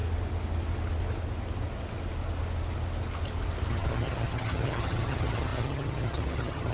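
Car ferry PHIVOS approaching, its engines a low, steady drone, with wind on the microphone and a wash of water.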